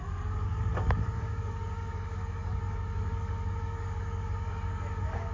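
Winch whining steadily under load over the low rumble of an off-road truck's engine, the whine rising slightly in pitch as it starts, then holding level. A sharp click about half a second in.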